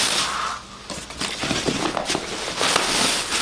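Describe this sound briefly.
Packaging being handled and torn open: a plastic bag and paper wrapping crinkling and rustling in irregular bursts, with scattered sharp crackles.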